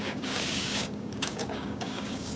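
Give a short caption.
A paper lyric sleeve being slid out of a cardboard LP record jacket and handled.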